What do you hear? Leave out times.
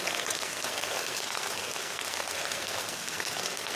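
Rain falling on dry leaves and branches: a steady hiss with many small ticks of drops.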